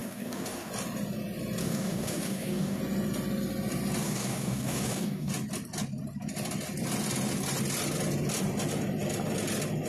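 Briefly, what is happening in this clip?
Vehicle engine running as it drives along a gravel road, heard from inside the cab.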